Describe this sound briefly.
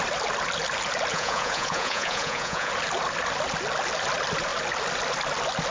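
Shallow river water flowing and trickling steadily, with occasional short splashes and knocks scattered through it.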